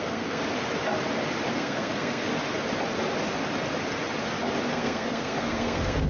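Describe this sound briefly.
Steady rainfall hissing throughout, with rumbling thunder.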